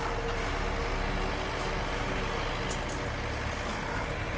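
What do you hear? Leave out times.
Tractor engine running steadily with a low hum.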